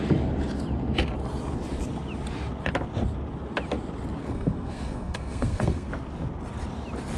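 Water and wind noise around a plastic sit-on-top kayak, broken by a few sharp knocks and clicks as gear is handled and the hull is bumped.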